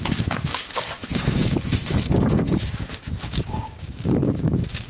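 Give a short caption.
A Weimaraner and a collie rough-playing, with low growls in irregular bursts and scuffling through the snow.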